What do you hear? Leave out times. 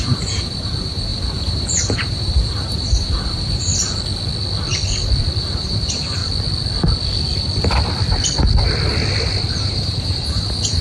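Birds chirping and calling over a steady high-pitched whine.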